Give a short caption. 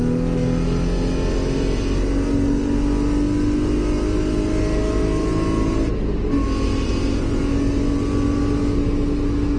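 GM LFX 3.6-litre V6 in a Mazda MX-5 at hard throttle, heard from inside the cabin: the revs climb steadily through the gears and drop sharply at each gearshift.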